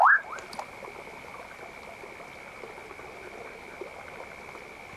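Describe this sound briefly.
Male frogs' mating calls, three kinds in turn.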